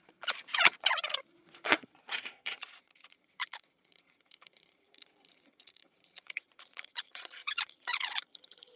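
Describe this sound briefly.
Foam inserts being torn and prised out of a wooden instrument box: irregular tearing, crunching and scraping, broken up by small clicks and knocks of wood and metal fittings.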